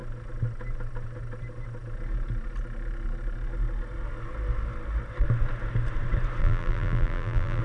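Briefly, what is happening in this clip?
Yamaha DT175 single-cylinder two-stroke dirt bike engine running under way.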